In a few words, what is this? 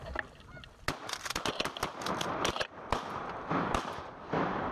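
goose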